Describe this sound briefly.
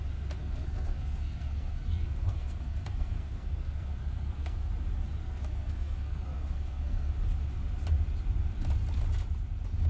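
Steady deep rumble of a moving vehicle's engine and road noise while driving through city traffic, swelling slightly now and then.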